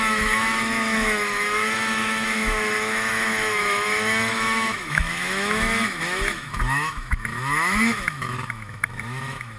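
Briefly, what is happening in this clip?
Arctic Cat King Cat 900 snowmobile's two-stroke twin engine held at high revs under load on a deep-snow climb.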